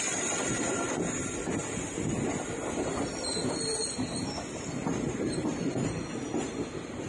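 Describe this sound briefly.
Train wheels clattering over rail joints and points, an irregular run of knocks, with brief high wheel squeals now and then.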